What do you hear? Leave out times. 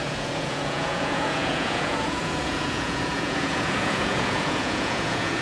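New Holland tractor's diesel engine running as the tractor and its loaded trailer approach and drive past, growing steadily louder.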